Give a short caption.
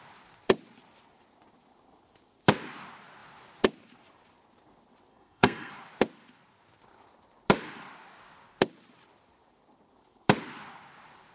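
Red Rhino "Pirates Code" firework cake firing aerial shots one after another.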